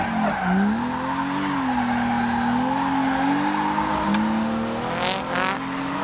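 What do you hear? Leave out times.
A BMW E36 M3's S52 inline-six, heard from inside the cabin, revving up and falling back again and again as the car is drifted, with tyres squealing and skidding.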